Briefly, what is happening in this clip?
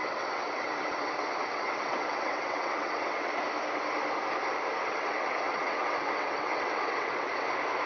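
An SNCF BB 67400 diesel-electric locomotive running light at low speed, its diesel engine droning steadily with a faint steady whine and growing gradually louder as it draws near.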